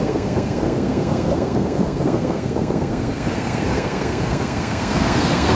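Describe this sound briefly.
Ocean surf breaking and washing up a sandy beach, medium-high waves in a continuous rush.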